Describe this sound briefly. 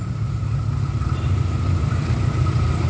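Passenger train carriages rolling past close by, steel wheels running on the rails.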